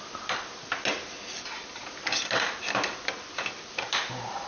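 Irregular light clicks and taps from a MacBook being handled on a workbench mat, about ten in all, the sharpest about two and a half seconds in and just after four seconds.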